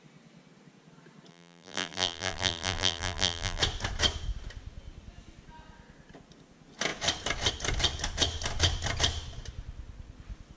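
A handheld stainless-steel drawing device running against paper in two bursts of about two and a half seconds each: a rapid rattle of clicks, about six or seven a second, over a low hum. A single sharp click near the end.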